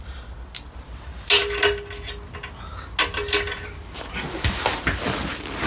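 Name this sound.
hand tools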